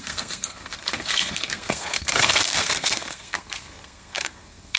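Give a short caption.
Clear plastic packaging bag crinkling as it is handled, in irregular rustles and sharp crackles.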